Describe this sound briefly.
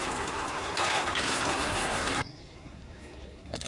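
Miniature concrete mixer's drum turning on its small electric motor and gear, with wet concrete churning and sliding out of the drum.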